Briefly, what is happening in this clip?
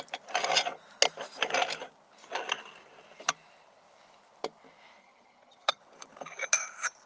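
Aluminium moka pot being unscrewed.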